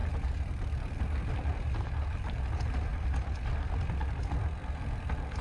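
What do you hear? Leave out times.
Steady low wind rumble buffeting the camera microphone while riding over bare sandstone, with scattered clicks and rattles from the bike and its tyres on the rock.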